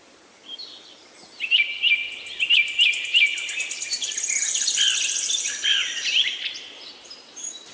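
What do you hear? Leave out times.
Birds singing.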